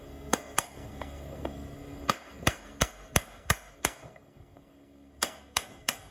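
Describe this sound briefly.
A farrier's driving hammer tapping horseshoe nails through a steel shoe and leather wedge pad into a horse's hoof wall: sharp, ringing taps in quick runs of two to six, with short pauses between nails.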